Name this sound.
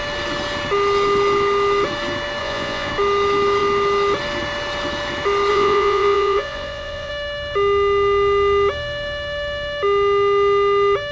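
crossing alarm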